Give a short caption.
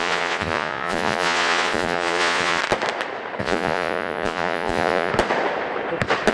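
Lesli 'Schwiegermutter' firework battery firing.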